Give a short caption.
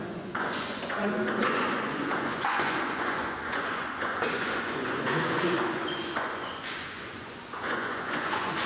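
Table tennis balls being hit back and forth in rallies: quick, sharp clicks of the ball off rubber-faced paddles and bouncing on the table, with voices talking in the background.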